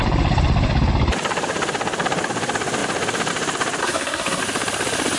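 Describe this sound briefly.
Attack helicopter in flight heard from a camera on its airframe: loud rotor and engine noise mixed with heavy wind rush.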